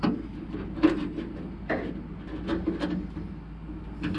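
Irregular light clicks and taps, about half a dozen, as a door lock cylinder and its retaining clip are worked into place by hand inside a truck door, over a low steady hum.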